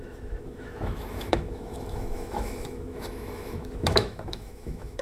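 Hands pressing and rubbing aluminium foil tape onto a cracked plastic car bumper: faint rustling, with a few short, sharp clicks about a second in and again about three and a half seconds in.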